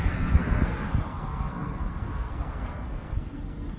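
Wind rumbling on a phone's microphone, with a soft hiss that fades away over the first two seconds.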